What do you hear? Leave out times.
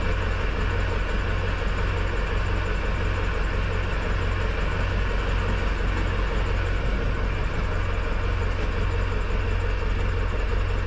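Tractor engine idling steadily, heard from inside its cab.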